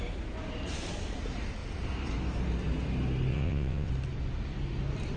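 Low rumble of road traffic with buses on the road, a brief hiss about half a second in, and a steady engine hum from about two and a half to four and a half seconds in.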